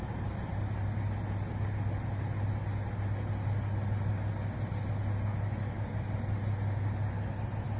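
Engines of truck-mounted cranes running steadily under load, a constant low hum with no change in pitch.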